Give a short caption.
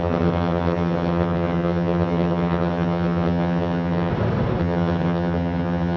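John Deere T660 combine harvester running steadily while harvesting: a constant engine drone with a steady high whine from its machinery over it.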